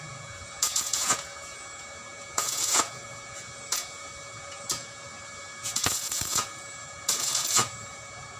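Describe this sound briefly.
Stick (arc) welding with a thin 6013 rod on light galvanized tubular steel: the arc crackles and sputters in short, irregular bursts as the frame joints are full-welded. A faint steady hum runs underneath.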